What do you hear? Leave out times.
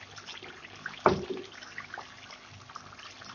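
Thick masala of blended onion, tomato and yogurt frying in a nonstick wok: a faint bubbling with light sputtering crackles as it is stirred with a wooden spoon, cooking down until the water from the yogurt and tomato dries out.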